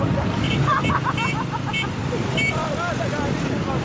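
Motorcycle engine running steadily as the bike rides along, with men's voices talking over it and a few short high-pitched beeps in the first three seconds.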